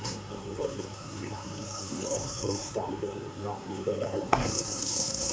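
Small DC motor and gears of a vintage Tri-ang OO gauge DMU running slowly on the test track, an uneven rattle with a sharp click about four and a half seconds in. The running is still a bit sticky, pointing to a mechanism that needs more lubrication.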